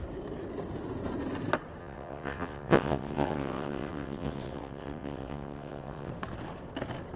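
Skateboard wheels rolling over stone paving. About three seconds in comes one sharp, loud clack of the board, with a couple of smaller knocks right after it, then more rolling with a few light clicks.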